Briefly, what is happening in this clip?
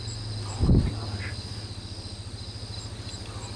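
Night insects, with a faint high steady tone and an evenly repeating high chirp.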